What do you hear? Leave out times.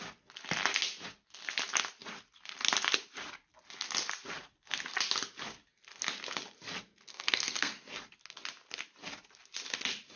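Thick crunchy slime with small foam beads being squeezed and pressed by hand, crackling and popping in quick repeated bursts with each squeeze.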